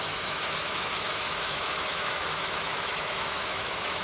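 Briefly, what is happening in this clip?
Chicken, broccoli and mushrooms sizzling in a frying pan.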